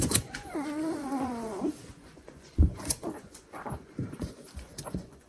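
One-week-old Border Collie puppy crying: one long wavering whine about half a second in, among short squeaks and light clicks, with a single thump around two and a half seconds in.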